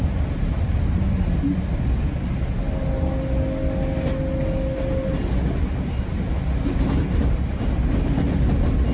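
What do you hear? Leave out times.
GO Transit bilevel passenger train rolling along the track: a steady low rumble of wheels on rail with occasional clacks. A few brief faint tones come and go in the first two-thirds.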